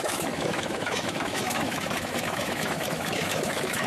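Several antique flywheel stationary engines running at once, their exhaust pops and mechanical clicks overlapping in an uneven rhythm.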